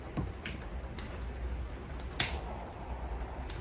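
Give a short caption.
Clicks and knocks of small objects being handled on a wooden desk as the lid comes off a plastic tub and is set down, over a low steady hum.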